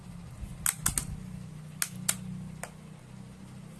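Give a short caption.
Small plastic rocker switches on a multi-outlet extension cord being clicked, about nine or ten sharp clicks, some in quick pairs and triples.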